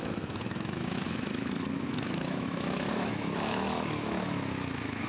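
Classic Matchless trials motorcycle's four-stroke engine being ridden through a trials section, its note rising and falling with the throttle.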